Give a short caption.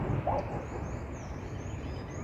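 Small birds chirping in the background over a steady low rumble.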